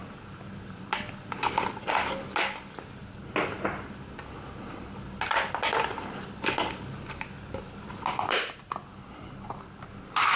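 Plastic and metal clicks and knocks as AA batteries are fitted into the battery compartment of a Revue Super 8 Pocket L cine camera and its hinged cover is shut. Near the end the camera's film-drive motor starts up and runs steadily.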